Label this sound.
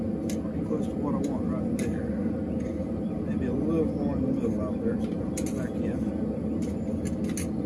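hammer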